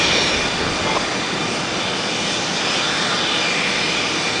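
Jet aircraft engines running: a steady rush of noise with a thin, high whine.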